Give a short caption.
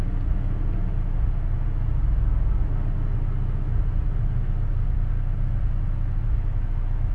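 Steady low rumble of a car engine idling, with no sudden events.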